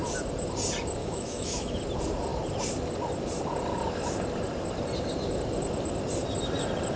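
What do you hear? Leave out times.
Outdoor night-time bush ambience: a steady high insect trill.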